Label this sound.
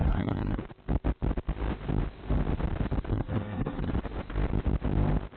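electrical buzz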